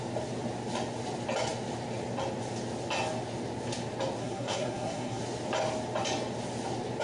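A long-handled spoon stirring frying onions in a metal saucepan, scraping and clinking against the pan with sharp clinks roughly once a second, over a steady background hum.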